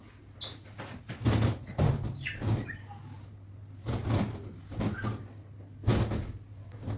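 Irregular short knocks and bumps from cleaning wardrobe doors and handling cleaning things, with a low steady hum underneath.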